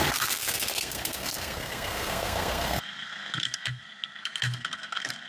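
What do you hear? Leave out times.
Car tyre rolling over a plastic toy fire truck on wet asphalt.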